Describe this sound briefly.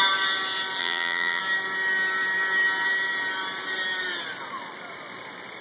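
E-flite UMX Yak 54 micro RC plane's small electric motor and propeller whining in flight with a fairly steady pitch.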